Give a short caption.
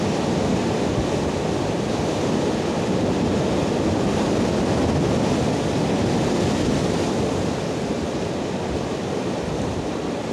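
Rough sea surf breaking and washing over coastal rocks: a continuous rushing noise that swells and eases with the waves.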